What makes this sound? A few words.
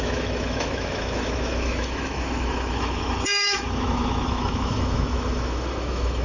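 car horn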